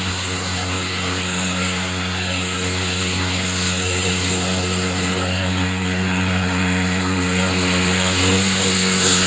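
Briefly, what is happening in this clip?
JCB Fastrac 3200 tractor's diesel engine running steadily as it pulls a round baler working oat straw.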